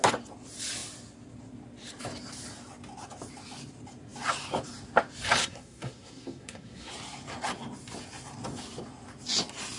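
Pages of a coloring book being handled and turned by hand: faint paper rustles and swishes, a few sharper ones about half a second in, around the middle and near the end.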